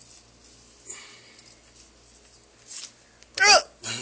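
Soft, brief handling noises as a bullhead's skin and innards are pulled away from the meat with pliers, then a short, loud burst of a man's voice near the end.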